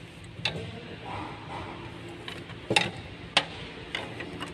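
Plastic and metal parts of a car's in-tank fuel pump and filter assembly clicking and knocking as they are handled on a workbench: several sharp clicks, the loudest about three seconds in, over a steady low hum.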